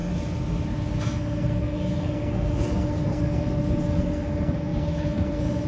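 Hamburg rapid-transit train heard from inside the carriage while running: a steady rumble of wheels on rails with a constant hum from the drive.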